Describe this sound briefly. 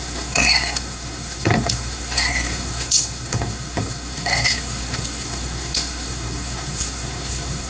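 Close-up eating sounds of chewy tteokbokki rice cakes in sauce being chewed: irregular wet smacks and mouth clicks, with a spoon now and then clinking against a ceramic plate.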